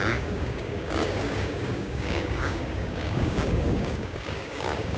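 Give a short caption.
Supercross dirt-bike engines revving around the stadium track, several bikes at once, their pitch rising and falling as riders go on and off the throttle over a steady rumble.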